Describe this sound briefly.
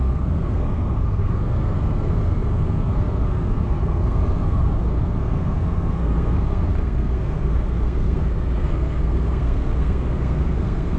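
Car driving at a steady cruising speed, heard from inside the cabin: an unbroken low drone of engine and tyre noise on the road.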